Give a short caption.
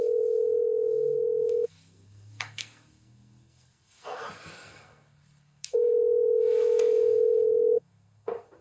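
Telephone ringing tone heard through a handset.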